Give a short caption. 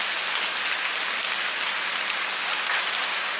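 Steady rain falling, an even hiss with scattered louder drop taps.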